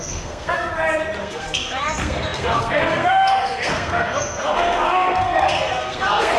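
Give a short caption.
Basketball game in a school gym: a ball bouncing on the hardwood floor and sneakers squeaking, under players and people on the benches calling out.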